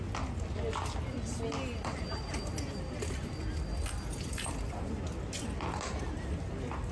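Scattered sharp clicks and clinks from a cavalry horse shifting on cobbles and moving its head in a metal bit and chain bridle, the loudest about four and a half seconds in and again about a second and a half later, over a murmur of tourists' voices.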